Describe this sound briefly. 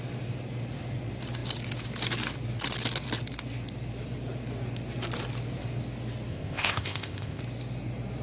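Plastic ice cream bar wrappers crinkling in short bursts as they are handled and put into a plastic basket, over a steady low hum.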